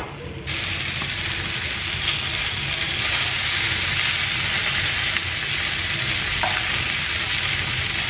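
Fish fillets frying in hot oil in a pan: a steady, loud sizzle that starts suddenly about half a second in, after a couple of light clicks.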